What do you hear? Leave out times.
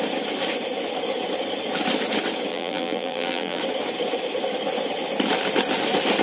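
Homemade motor-driven corn sheller: a spinning disc humming steadily while a corn cob is pressed against it, the kernels clattering and rattling as they are torn off.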